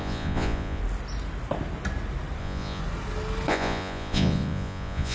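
Padel rally: a padel ball struck back and forth by rackets and bouncing on the court, heard as about half a dozen sharp pops, the loudest about four and a half seconds in.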